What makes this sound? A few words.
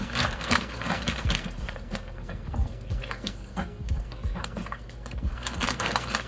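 plastic bag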